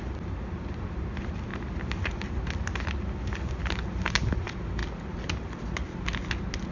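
Paper cutouts being handled: crinkling and rustling paper with many small, sharp clicks and taps scattered through, over a steady low hum.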